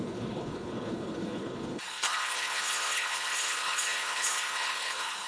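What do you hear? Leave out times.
Table saw running with a steady whine while a small wooden block is fed along the fence through the blade, roughing out the block's squared bottom.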